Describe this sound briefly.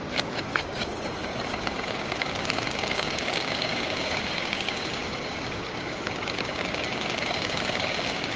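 Homemade solenoid engine running.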